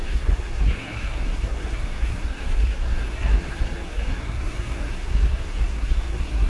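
Wind buffeting a GoPro's microphone on a moving bicycle, a steady low rumble with a faint hiss of tyres and ride noise. There is a light knock from the bike about half a second in and another near the end.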